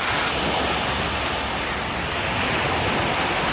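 Sea waves washing in, with wind buffeting the microphone; the wash is louder at first, eases after about a second and builds again near the end.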